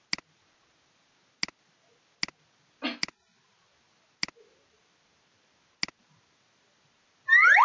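Seven single, sharp computer-mouse button clicks at uneven intervals over about six and a half seconds. Near the end comes a brief, louder chirp-like squeak whose pitch glides quickly.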